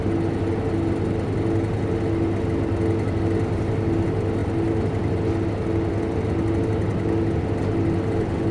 Jaroczynskiego, Poznan - walk-in fridge fan
recorded inside of a walk-in fridge. a room in a basement which is a big fridge for storing products for a restaurant. recorder was placed right below the cooling unit. you can hear the swish and rattle of the fan. (sony d50 internal mics)